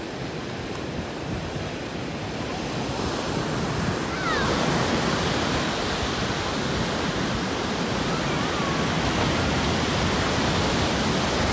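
Pacific Ocean surf breaking on a sandy beach: a steady rushing wash of waves, which gets louder about four and a half seconds in.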